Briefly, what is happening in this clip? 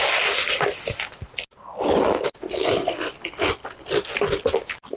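Mouth crunching and chewing Jolly Pong puffed-wheat cereal with Oreo cookies in milk: a dense run of quick crunches, with a few louder bursts of crunching.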